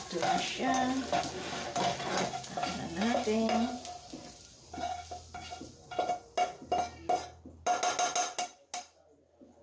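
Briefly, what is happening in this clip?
A spatula stirring and scraping mixed vegetables in a nonstick frying pan over a faint sizzle, with many clicks that make the pan ring.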